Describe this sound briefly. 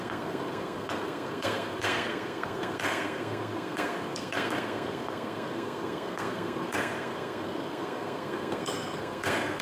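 Ceramic pestle knocking and grinding in a ceramic mortar while mashing ripe banana.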